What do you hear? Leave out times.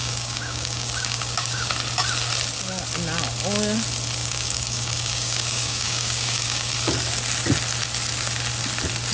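Sliced onions going into hot oil in a stainless steel frying pan.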